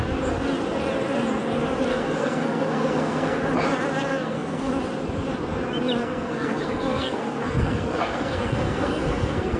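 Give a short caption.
Honeybees buzzing steadily in an opened hive, many wings making a continuous hum at a steady pitch.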